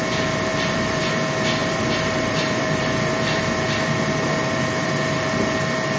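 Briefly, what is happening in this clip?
Machinery running steadily.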